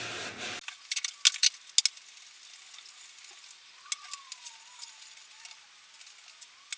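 Cloth being rubbed over the oiled wooden guitar body: a soft rustling wipe with scattered crackly ticks, busiest about a second in and fainter afterwards.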